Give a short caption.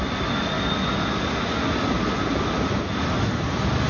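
Electric tram rolling past close by along a station platform: a steady rumble of steel wheels on the rails.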